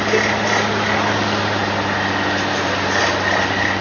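Tatra 815 8x8 trial truck's diesel engine running at a steady low speed as the truck crawls slowly over dirt.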